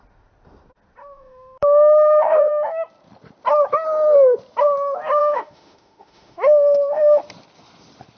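Beagle baying on a rabbit's scent trail: loud, drawn-out bays in four quick groups, starting about one and a half seconds in.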